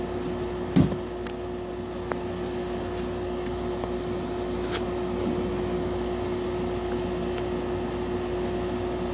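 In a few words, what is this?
air rifle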